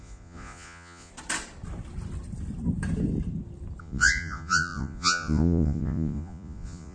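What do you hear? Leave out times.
Labrador puppy whimpering and yipping in short, high cries that fall in pitch, in three runs of several cries each.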